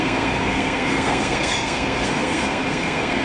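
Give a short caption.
Cafeteria room noise.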